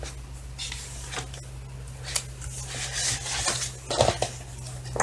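Pages of a large hardcover book being flipped through: a string of soft paper rustles and flicks, the sharpest two in the second half, over a faint steady low hum.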